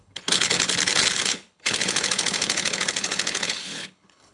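Cordless impact driver hammering a T25 Torx screw out of a metal battery-pack side rail cover, in two runs: a short burst about half a second in, then a longer one of about two seconds that stops near the end. It gives a rapid, even clatter of impacts.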